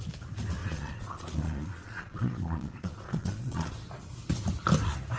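Two coyotes play-fighting on a rug, their feet and claws scuffling and making scattered light clicks and knocks, with a few sharper knocks near the end.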